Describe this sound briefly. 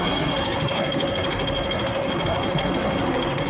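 Pedestrian crossing audible signal ticking.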